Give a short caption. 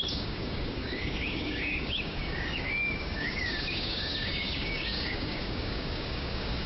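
Several small birds chirping and calling, many short calls with quick pitch glides, over a faint outdoor background hiss.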